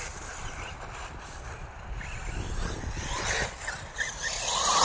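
Electric 1/8-scale RC buggy running on the astroturf track, its motor whining and tyres hissing. It grows steadily louder as it approaches and is loudest as it passes close at the very end.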